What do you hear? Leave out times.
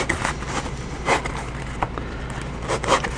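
Foam being sanded: irregular scratchy, rasping strokes of abrasive rubbing the foam of a costume piece, thinning it down so it fits.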